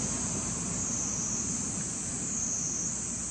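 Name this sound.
insects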